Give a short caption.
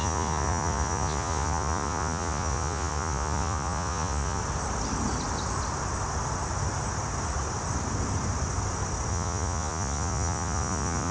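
Steady, high-pitched chorus of insects trilling continuously in the background.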